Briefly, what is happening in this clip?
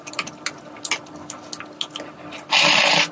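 Three slurps of instant ramen noodles.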